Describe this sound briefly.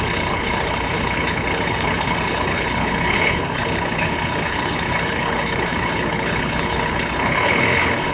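On board a 2001 MCI D4000 coach: its Detroit Diesel Series 60 diesel engine and drivetrain run steadily.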